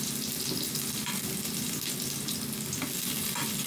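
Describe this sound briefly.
Cubed eggplant sizzling as it fries in hot oil in a frying pan, with scattered sharp clicks and pops as more pieces are dropped in and turned with tongs.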